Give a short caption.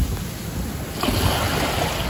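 Small waves breaking and washing up a sandy shore.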